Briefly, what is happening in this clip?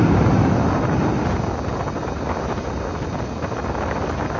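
Volcanic eruption blast.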